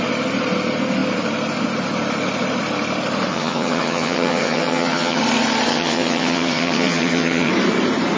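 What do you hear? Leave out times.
Solis 5015 4WD tractor's diesel engine running steadily under load while pulling a tine cultivator through the soil.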